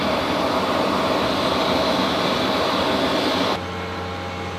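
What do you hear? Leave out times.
Steady drone of parked-aircraft and cargo-loading machinery on a C-17 flightline, with a low hum underneath.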